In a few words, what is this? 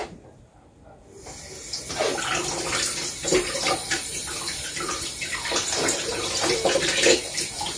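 water tap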